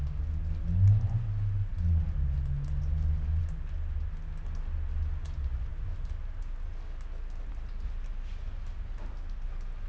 while windows are open, Maribor, Slovenia - ice